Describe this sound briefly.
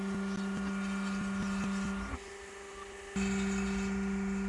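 A 100-ton hydraulic press's pump motor hums steadily, with scattered cracks and snaps from vegetables giving way under the ram.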